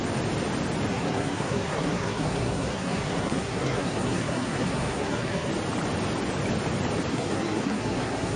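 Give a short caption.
Waterfall: falling water rushing steadily, an even, unbroken noise that does not change.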